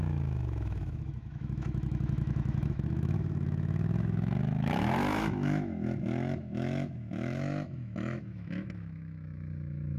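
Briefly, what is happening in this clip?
Polaris Sportsman 1000 ATV engine through an RJWC aftermarket exhaust, revving up and down in repeated surges.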